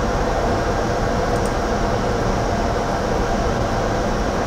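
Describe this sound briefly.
Steady low background hiss with a faint hum: the recording's room tone between spoken lines.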